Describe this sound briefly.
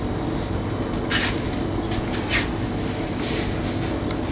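Soft footfalls in socks on tatami with a few faint taps.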